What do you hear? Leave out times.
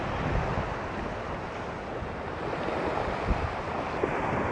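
Small waves washing steadily onto a sandy beach.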